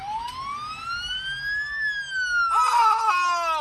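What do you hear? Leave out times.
Police sirens wailing, slowly rising and falling in pitch, with more than one siren overlapping.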